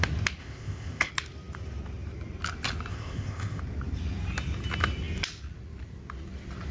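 Scattered light plastic clicks and taps as small plastic wing and tail pieces are handled and fitted onto toy airplanes, over a low steady background rumble.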